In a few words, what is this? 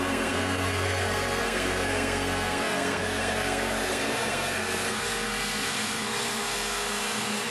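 machine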